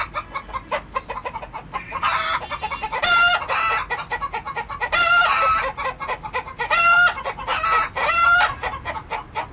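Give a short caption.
Chickens clucking.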